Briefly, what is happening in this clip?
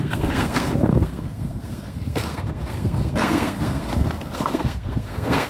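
Wind buffeting the microphone of a camera carried downhill at speed over fresh snow: a loud, gusting rumble with the hiss of snow underneath.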